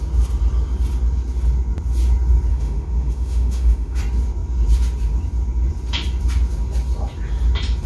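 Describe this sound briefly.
Light clinks and knocks of a loaded barbell and its plates on a squat rack as the bar is gripped and lifted off the hooks, over a steady low hum.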